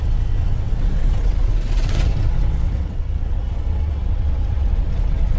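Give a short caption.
Detroit Diesel Series 60 12.7-litre diesel engine of a 1989 Kenworth W900 dump truck running steadily, heard from inside the cab as the truck moves slowly.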